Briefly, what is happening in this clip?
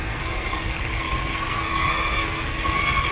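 Steam locomotive CFL 5519 rolling slowly with a low rumble.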